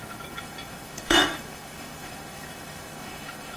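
A single sharp clink of kitchenware, with a brief ring, just over a second in, as pilaf is worked out of a skillet onto a ceramic serving platter.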